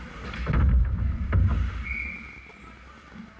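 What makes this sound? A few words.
hockey impact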